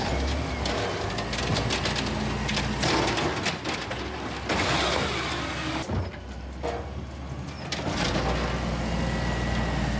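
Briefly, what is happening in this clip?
Automated side-loader garbage truck at work: the hydraulic lifting arm whines and clanks as it dumps and sets down a cart. The engine swells several times as the truck pulls forward to the next cart, with air-brake hisses at the stops.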